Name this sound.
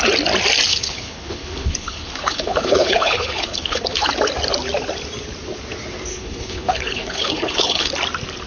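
kayak paddle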